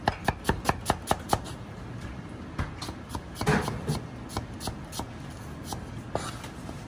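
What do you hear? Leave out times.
Chinese cleaver slicing onions on a white plastic cutting board.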